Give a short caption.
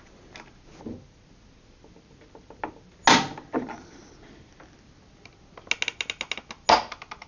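Plastic retaining clips of a washing machine's display PCB housing snapping free as a flathead screwdriver levers them off the control panel.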